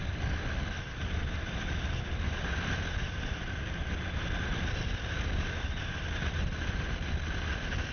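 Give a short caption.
Cruiser motorcycle engine running steadily at road speed, with wind rushing across the microphone.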